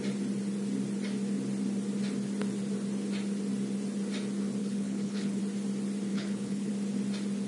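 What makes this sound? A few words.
ticking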